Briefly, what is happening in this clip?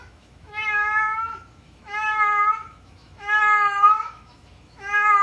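A house cat meowing loudly over and over.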